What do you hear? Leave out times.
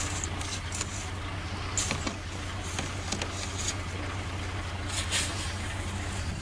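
A vehicle engine idles steadily, with irregular scrapes and thuds as a snow roof rake drags heavy wet snow across a pickup truck's roof.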